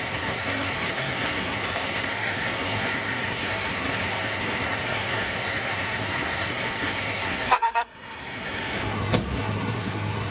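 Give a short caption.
A 1957 Ford Thunderbird's V8 engine running steadily.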